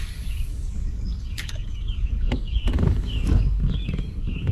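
Small birds chirping on and off over a low rumble of outdoor noise. Right at the start there is a quick whoosh of a fishing cast, with a few sharp clicks later on.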